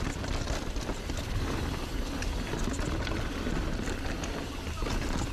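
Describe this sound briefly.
Downhill mountain bike ridden fast down a rough bike-park trail, heard from the rider's action camera: steady wind rush and tyre roar on dirt, with constant rattling and knocking from the bike over bumps and rocks.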